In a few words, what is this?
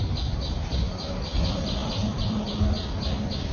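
animal chirping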